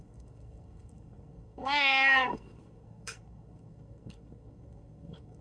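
A domestic cat meowing once: a single drawn-out meow of nearly a second, about two seconds in, with a few faint ticks around it.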